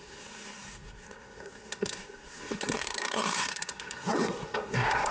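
Mountain bike chain being put back on after it came off: metallic clicking from the chain and drivetrain as it is fitted and the cranks are turned. There is one click about two seconds in, then a quick run of clicks, then louder handling sounds near the end.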